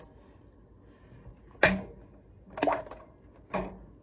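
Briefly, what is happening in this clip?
Glass canning jars with metal lids and bands knocking and clinking as they are handled and set into an aluminum pressure canner.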